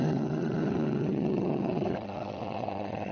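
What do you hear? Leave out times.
Ocelot growling in three long, rough, low growls with short breaks between them, the last the longest.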